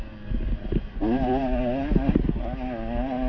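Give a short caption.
Dirt bike engine being ridden hard off-road.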